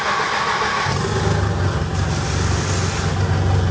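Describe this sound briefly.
Turbocharged Volvo 740 red-block four-cylinder running with an open downpipe and no muffler, very loud.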